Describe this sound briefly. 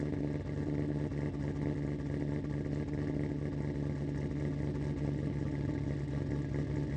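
Cold start of a cammed LS1 5.7 V8 (LS2 heads, BTR camshaft), heard at the exhaust tailpipe.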